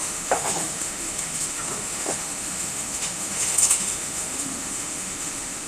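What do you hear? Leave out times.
Steady sizzling hiss from a metal pot of fried onions and freshly added water heating on a gas burner, with a few faint clinks scattered through it.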